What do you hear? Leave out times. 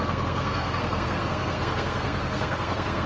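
Cattle lowing in a dairy shed.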